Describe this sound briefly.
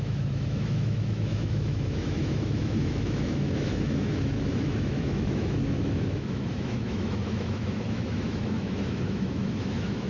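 HO scale model train running past: a steady low diesel drone with the clickety-clack of a long string of covered hopper cars rolling over the track.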